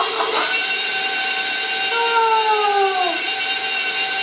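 6-quart KitchenAid stand mixer running steadily with a motor whine as it beats eggs into cookie dough. A short falling tone sits over it about two seconds in.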